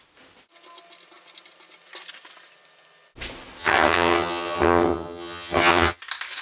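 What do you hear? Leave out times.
Knocks, clatter and scraping as a sheet of scrap metal and hand tools are handled and marked out on a workbench, in separate bursts with quiet gaps between them.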